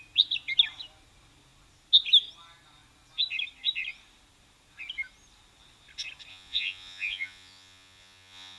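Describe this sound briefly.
Caged red-whiskered bulbuls calling and singing in short, repeated chirps and whistled phrases.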